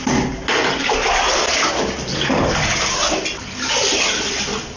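A floor cloth being dunked, swished and wrung out in a plastic bucket of water, the water splashing in three spells. It opens with two sharp knocks as the plastic bucket is set down on the tiled floor.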